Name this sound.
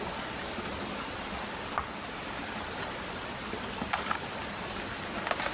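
insects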